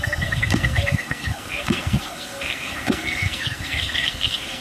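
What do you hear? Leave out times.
A kwok, the hand-held catfish-calling tool, is plunged into the water surface again and again.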